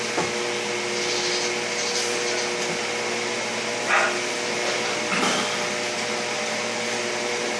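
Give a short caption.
Steady mechanical hum with several fixed pitches, like a fan or appliance running.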